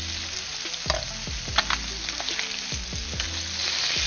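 Bullseye snakehead fillets sizzling steadily as they shallow-fry in oil in a nonstick pan, with a slotted spatula clicking and scraping against the pan as the fillets are turned.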